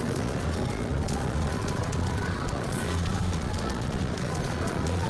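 Match heads on a matchstick model crackling as they catch and burn: many faint, irregular ticks over a low background noise.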